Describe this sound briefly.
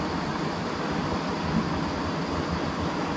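Steady rushing of flowing river water, with a faint steady high whine running through it.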